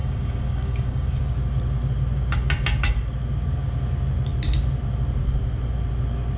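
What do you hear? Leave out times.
Wooden spoon stirring a thin sauce in a stainless steel mixing bowl.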